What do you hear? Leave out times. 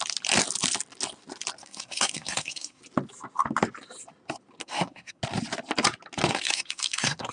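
Plastic wrapping being torn off and crinkled as a sealed trading-card box and pack are opened: irregular crackling and tearing, with several sharper rips.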